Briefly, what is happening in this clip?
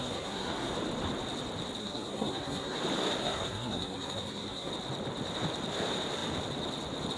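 Choppy sea washing and breaking against shore rocks, with wind on the microphone.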